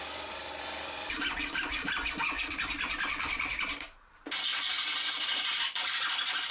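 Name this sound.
belt sander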